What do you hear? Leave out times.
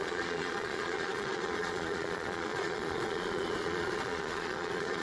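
Steady roar of massed ground rockets (coets) fizzing at the Corda de Paterna, heard through a television speaker.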